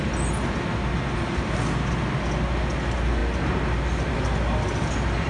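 Gym room noise: a steady low hum with a few faint ticks.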